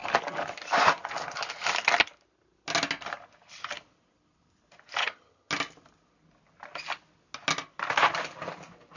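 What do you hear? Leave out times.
Plastic felt-tip markers being handled and set down on paper.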